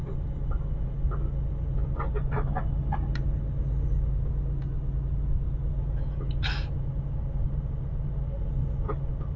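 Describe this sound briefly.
Semi-truck engine running steadily at low road speed, heard from inside the cab as a low drone.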